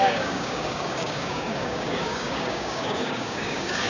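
Indistinct background voices and chatter over a steady din, with one voice briefly louder at the start.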